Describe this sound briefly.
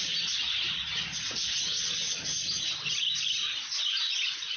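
Budgerigars chirping and squawking in a dense, unbroken high-pitched chatter.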